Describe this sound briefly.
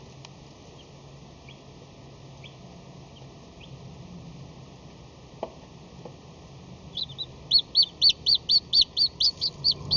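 A hatching chick peeping from its broken shell.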